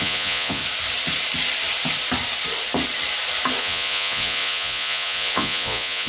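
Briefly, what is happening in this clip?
Sliced onions and minced garlic sizzling in hot oil in a non-stick frying pan, a steady high hiss, while a wooden spatula stirs them with frequent irregular taps and scrapes against the pan. The aromatics are being sautéed toward golden brown.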